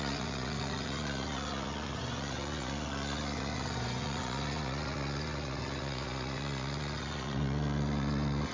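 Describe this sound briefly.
Diesel tractor engine running hard and steadily, its pitch wavering slowly as the revs and load shift.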